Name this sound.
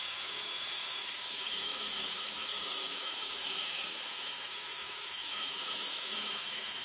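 cordless drill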